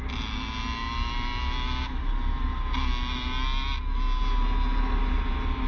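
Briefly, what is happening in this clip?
Yamaha dirt bike engine running at speed, heard from on board, with heavy wind rumble on the microphone.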